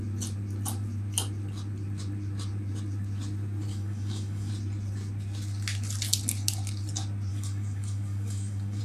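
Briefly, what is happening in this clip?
Close-up crunching and chewing of raw vegetables.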